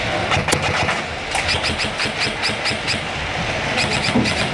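Airsoft guns firing: one loud sharp shot early, then a run of evenly spaced shots at about five or six a second, and a quicker burst of about five shots near the end.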